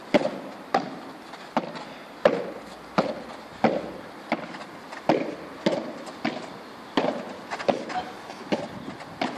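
A run of sharp knocks or pops at a fairly even pace, about one every two-thirds of a second, some with a short ring after them.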